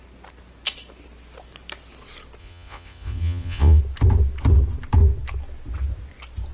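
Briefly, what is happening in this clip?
Close-miked chewing and biting of soft, chewy rice cakes.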